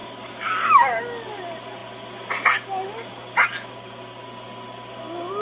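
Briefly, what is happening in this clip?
Young children squealing and laughing as they play, in a string of high, sliding shrieks and short yelps with brief pauses between them, over a steady low hum.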